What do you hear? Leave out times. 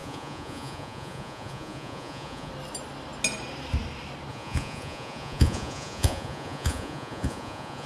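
Kitchen utensils and dishes clinking and knocking during scone preparation.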